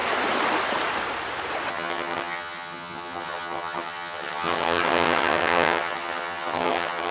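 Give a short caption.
Waves washing on a shore, mixed with wind noise.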